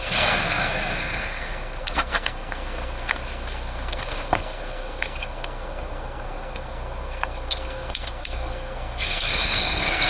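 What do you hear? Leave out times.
Nico 'Silberregen Klein' silver-rain firework fountain burning: a spray of hissing that swells and fades in spurts, with sharp crackles and pops scattered through it.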